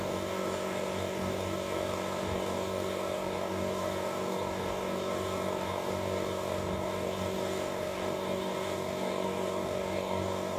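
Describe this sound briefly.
Superworks direct-drive air compressor running steadily under load, pumping its 40-litre tank up from empty, with the tank pressure rising. A constant motor-and-pump drone made of many steady tones, unchanging in loudness.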